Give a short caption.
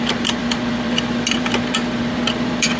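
Ratchet with a 7/16-inch socket tightening two 1/4-20 bolts on an oil catch can mount: a run of irregular, sharp metallic clicks. A steady low hum sits underneath.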